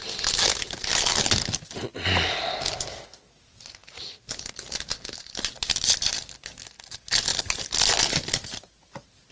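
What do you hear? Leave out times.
Foil trading-card pack wrappers being torn open and crinkled in hand, in irregular bursts with short quiet gaps between them.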